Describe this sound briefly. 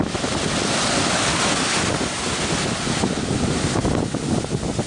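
Waves breaking on a sandy beach, with heavy wind buffeting the microphone. The noise is loud and steady, with brief breaks in it a few times.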